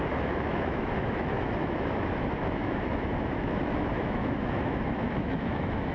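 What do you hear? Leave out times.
AutoGyro Eagle gyroplane's engine and pusher propeller running steadily, mixed with wind rush on the microphone as the aircraft rolls along the runway.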